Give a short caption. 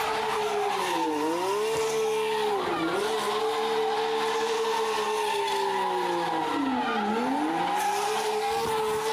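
Porsche 911 flat-six engine held at high revs while the car spins donuts, rear tyres squealing and smoking, the revs dipping briefly several times.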